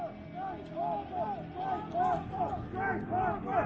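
Voices talking in the background, muffled, with no word clear.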